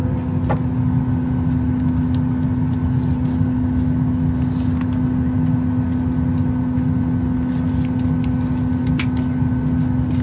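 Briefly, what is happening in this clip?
Steady cabin drone of a Boeing 737 airliner on the ground before takeoff, a constant low hum with fainter steady tones above it. Light clicks and paper rustles of a seat-pocket card and magazine being handled run through it.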